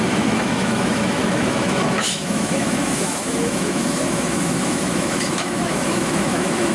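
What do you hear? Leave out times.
Steady kitchen noise in a food truck: the exhaust hood running and a patty sizzling on a charbroiler.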